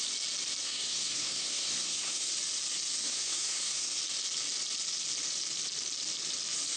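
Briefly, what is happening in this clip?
Ginger-garlic paste and sliced onions sizzling in hot oil in a steel pot, a steady hiss, while being stirred with a silicone spatula.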